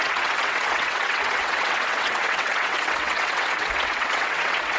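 A large audience applauding steadily, a dense clatter of many hands clapping.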